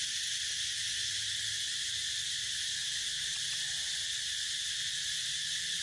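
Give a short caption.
Steady, high-pitched droning chorus of insects.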